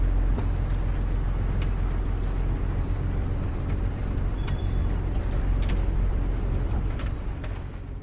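Cab noise of an old pickup truck on the move: a steady low engine and road rumble with a few sharp clicks and rattles, starting to fade near the end.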